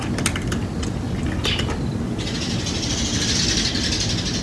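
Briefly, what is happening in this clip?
A cat chewing dry kibble.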